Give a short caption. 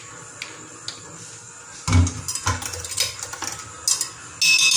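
Kitchenware being handled at a sink: a plastic blender jar, its lid and a bowl knocking and clinking.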